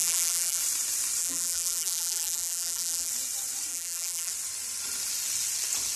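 Seasoned chicken breast frying in oil with garlic in a pan: a steady, loud sizzle that starts abruptly.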